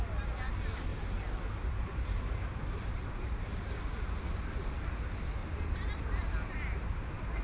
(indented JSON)
{
  "title": "the Bund, Shanghai - Tourist area",
  "date": "2013-12-02 11:27:00",
  "description": "Many tourists, The sound of the river boat, Binaural recordings, Zoom H6+ Soundman OKM II",
  "latitude": "31.24",
  "longitude": "121.49",
  "altitude": "15",
  "timezone": "Asia/Shanghai"
}